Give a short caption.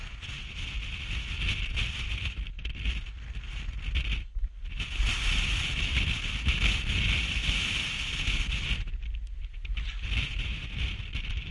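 Wind buffeting a body-worn camera's microphone.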